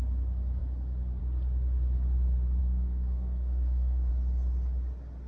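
Deep, steady rumble of a large passing motor yacht's engines, dropping away abruptly near the end.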